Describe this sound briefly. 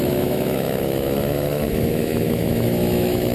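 Pit bike single-cylinder four-stroke engines at racing speed, the on-board bike revving up and down as it shifts and brakes for corners.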